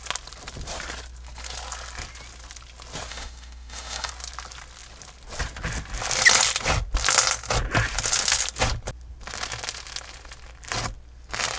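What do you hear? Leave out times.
Bingsu bead slime being squished and kneaded by hand, its packed beads crunching and crackling.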